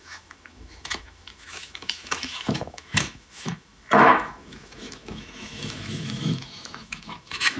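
Handling noise from a Nixie clock's metal chassis being turned over by hand: scattered clicks and knocks, one sharp knock a little over three and a half seconds in, and some soft rubbing.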